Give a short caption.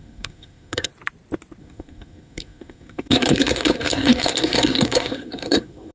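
Someone eating: quiet chewing and crunching with scattered small clicks.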